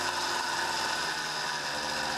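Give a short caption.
Honda Odyssey FL350R's single-cylinder four-stroke engine running under way, heard from on board.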